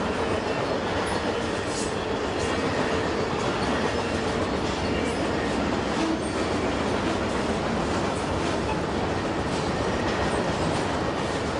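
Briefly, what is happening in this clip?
Lumber-laden freight cars rolling across a steel girder bridge: a steady rumble of wheels on rail with clickety-clack over the joints.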